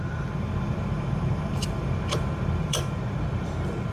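Light, sharp clicks as thin metal business cards are handled and pressed into place on a sticky printer-bed mat, three of them in the second half. Under them runs a steady low machine hum.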